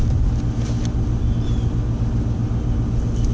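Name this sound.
background rumble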